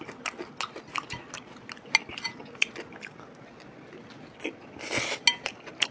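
People chewing and biting into soft chicken tacos: irregular wet mouth clicks and smacks, with a brief louder burst of noise about four and a half seconds in.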